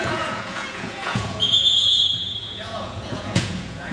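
A referee's whistle blown once, a steady shrill tone of a little over a second, about one and a half seconds in, over shouting voices echoing in a sports hall. Near the end comes a single sharp thud of the ball being struck.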